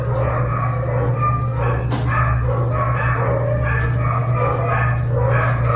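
Dogs barking, yipping and whining in short repeated calls, over a steady low hum.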